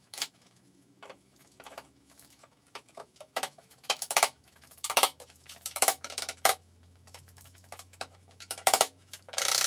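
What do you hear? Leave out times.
Cherry rails and legs being fitted together by hand in a dry assembly: irregular light knocks and clicks as the tenoned joints are pushed home, with a few short rubbing or scraping sounds of wood sliding on wood.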